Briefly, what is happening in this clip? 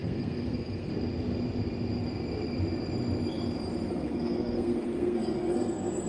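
Northern line tube train (1995 stock) running into the platform and slowing to a stop.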